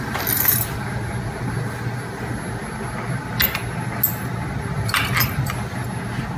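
A handful of short, sharp metallic clinks: one a little under a second in, then a cluster from about three and a half to six seconds in, the loudest just past four seconds. Under them runs a faint steady low hum from the home-built flywheel rig, which is driven by a small electric motor.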